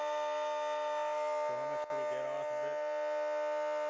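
Steady electric whine of a battery-driven DC motor spinning a Gerard Morin-style magnet-rotor generator, held at one pitch while the generator lights a bulb. There is a brief dropout about two seconds in.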